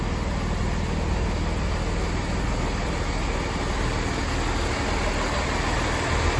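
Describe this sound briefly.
Class 158 diesel multiple unit's underfloor diesel engines running at the platform.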